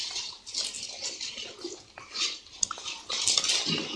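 Thin Bible pages being leafed through at a pulpit microphone: soft paper rustles and crackles over a steady background hiss.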